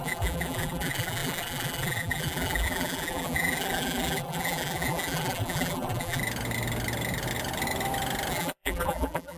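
Pickup truck driving, heard from its open bed: a steady engine hum mixed with road and wind noise.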